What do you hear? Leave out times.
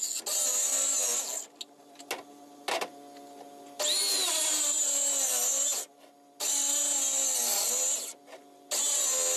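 Circular saw ripping a 2x6 lengthwise.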